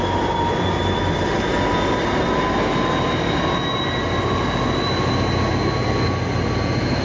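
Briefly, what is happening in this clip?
NJ Transit push-pull commuter train rolling past at close range: steady wheel and rail noise, with a high-pitched whine that rises slowly in pitch as the train gathers speed.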